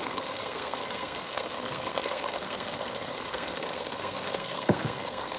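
Thick tamarind curry of dried anchovies and eggplant simmering in a nonstick pan: a steady sizzling bubble. A single soft knock comes about four and a half seconds in.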